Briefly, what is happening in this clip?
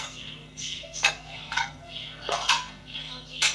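Washed plates clattering against one another and the wire dish rack as they are set into it.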